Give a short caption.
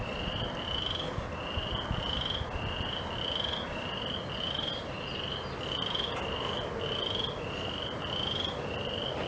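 A frog calling.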